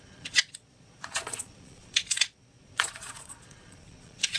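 Brass .223/5.56 rifle cartridges clinking against each other as they are picked from a loose pile and loaded one by one into a plastic magazine-loader tube, in short clusters of metallic clicks about once a second.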